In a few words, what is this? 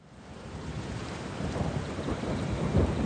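rain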